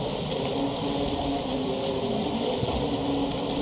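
Steady rush of splashing water in a swimming pool as a swimmer strokes through it.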